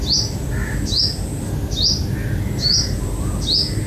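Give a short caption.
A small bird calling over and over.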